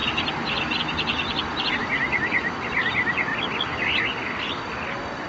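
Small songbirds chirping, quick runs of high twittering notes that thin out near the end, over a steady hiss of outdoor background noise.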